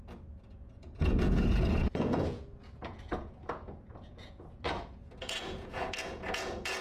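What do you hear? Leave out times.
Hacksaw cutting a thin plastic sheet, about 1 mm thick, held in a vise: several runs of rasping saw strokes.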